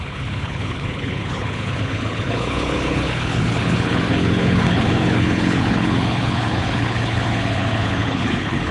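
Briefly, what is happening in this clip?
Motorcycle engine running at low, steady road speed.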